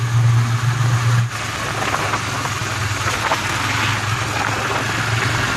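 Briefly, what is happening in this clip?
Motorcycle engine running steadily while riding, a low even hum with a rushing haze over it.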